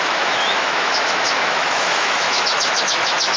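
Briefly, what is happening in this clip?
Steady outdoor background hiss.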